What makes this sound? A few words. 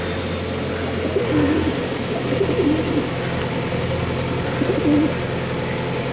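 pigeon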